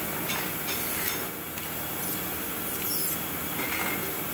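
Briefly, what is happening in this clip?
Loud, steady drone of factory machinery with several low hum tones.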